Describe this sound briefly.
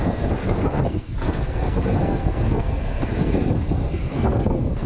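Wind buffeting a chest-mounted action camera's microphone as a Specialized Turbo Levo e-mountain bike rolls along a dirt trail, with tyre rumble and frequent knocks and rattles from the bike over rough ground.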